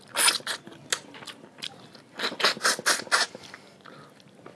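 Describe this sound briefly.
Close-miked eating: crisp crunches and clicks of chewing, coming in quick clusters with short pauses between.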